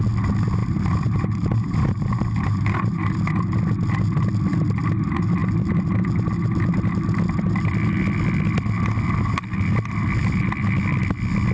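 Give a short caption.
Mountain bike descending a dry dirt and rocky singletrack, picked up by its on-board camera: a loud, steady rush of wind and tyre rumble, broken by frequent small knocks and rattles from bumps on the trail.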